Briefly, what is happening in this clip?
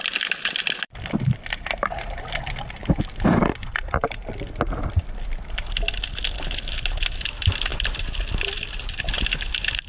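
Underwater ambience: a steady hiss scattered with small clicks and knocks.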